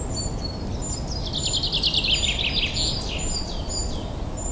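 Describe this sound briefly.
Songbirds singing in a forest: rows of quick, thin, very high repeated notes.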